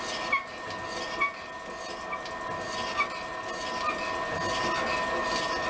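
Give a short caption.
Drill press driving a fly-cutter that opens up the bore in an ironwood neck bearing. The machine hums steadily under cut.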